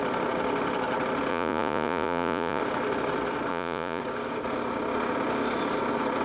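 Machine-driven 5/16-inch twist drill running and cutting through a steam engine cylinder casting, a steady loud motor-and-cutting noise. It turns rough toward the end as the bit breaks through the irregular underside of the casting, which knocks the bit around.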